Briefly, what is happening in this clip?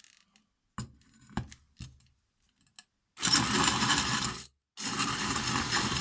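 Power drill running a carbide hole saw that grinds into a ceramic tile, the saw wobbling on its loose centre drill.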